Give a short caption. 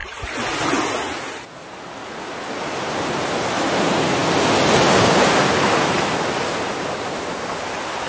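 Sea water washing in the shallows with wind buffeting the microphone in low thumps, and a couple of short swishes of water.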